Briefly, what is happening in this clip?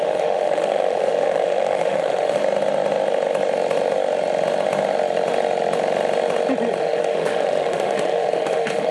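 Husqvarna 390 XP two-stroke chainsaw cutting into a large tree trunk at full throttle.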